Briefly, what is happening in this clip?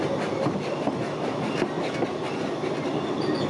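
Narrow-gauge train heard from inside a carriage.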